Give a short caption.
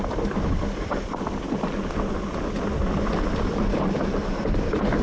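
Electric mountain bike riding down a rocky trail: tyres crunching over loose stones and the frame and components rattling with constant small knocks, with wind on the microphone.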